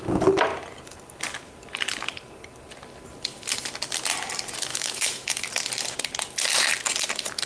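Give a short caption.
Foil wrapper of a baseball card pack crinkling as it is handled and torn open.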